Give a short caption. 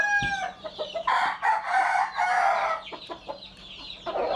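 Many newly hatched chicks peeping without pause in quick, high, falling chirps.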